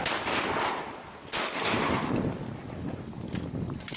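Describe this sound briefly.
Shotgun blasts.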